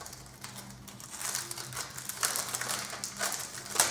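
Clear plastic packaging bag crinkling as it is handled, in irregular crackles that grow busier from about one and a half seconds in.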